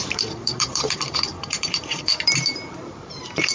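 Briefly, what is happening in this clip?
Metal spoon stirring slime mixture in a ceramic bowl, clinking against the bowl's sides in quick irregular taps.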